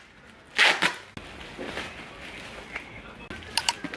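Bubble wrap and plastic packaging rustling as a parcel is unwrapped by hand: a short crinkle about a second in, then two sharp snaps close together near the end.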